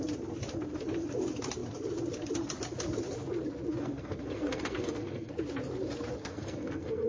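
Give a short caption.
A flock of Pakistani high flyer pigeons cooing continuously, many birds' coos overlapping into one unbroken warble, with a few short sharp ticks scattered through.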